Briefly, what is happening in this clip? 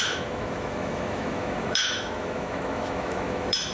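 Helgoland flint being knapped into a dagger: bursts of sharp, ringing clicks as the flint is worked, including one fast run of about a dozen.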